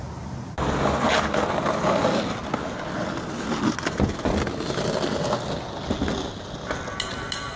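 Skateboard on a plywood bank: wheels rolling and the board knocking against the wood, with a quick run of sharp clicks near the end.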